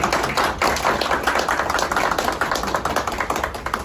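A small audience clapping, with one pair of hands close by standing out as sharp, loud claps among the rest.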